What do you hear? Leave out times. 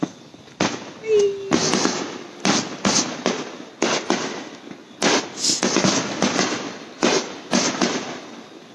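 Consumer aerial fireworks bursting overhead.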